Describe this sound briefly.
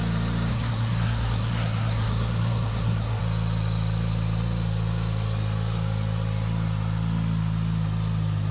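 Suzuki GSX-S1000GT+ inline-four engine idling steadily.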